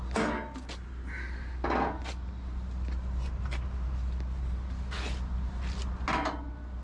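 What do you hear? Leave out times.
Hood of a Volvo VNL760 semi truck being unlatched and tilted forward, its front bumper wings swinging open: a handful of separate metal knocks and clunks.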